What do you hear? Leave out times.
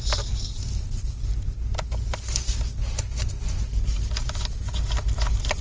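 Scattered small clicks and light metallic taps as tiny Torx screws and a driver are handled on an aluminium laptop back cover. A steady low hum runs underneath.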